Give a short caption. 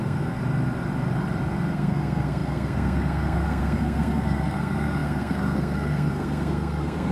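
LNER Azuma Class 800 bi-mode train running on its underfloor diesel engines and moving slowly along the platform.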